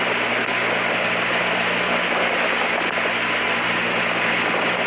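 Steady hiss and static of the Apollo 16 air-to-ground radio link between transmissions, over a low steady hum, with two short clicks, one under a second in and a louder one about three seconds in.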